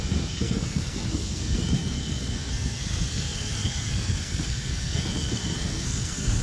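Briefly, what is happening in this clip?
Norfolk and Western 611, a J-class 4-8-4 steam locomotive, rolling slowly past with its train: a steady rumble with steam hiss.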